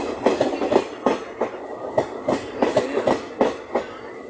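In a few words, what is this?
train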